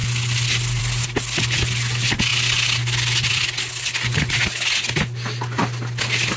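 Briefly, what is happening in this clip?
Fine steel wool wet with boiled linseed oil rubbing over the wooden top handguard of a rifle: a continuous scratchy scrubbing with many small scrapes and clicks, over a low steady hum.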